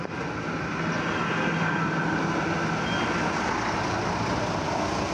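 Philippine National Railways passenger train passing close by, with a steady engine drone under the rolling noise of its wheels. The sound grows louder about a second in.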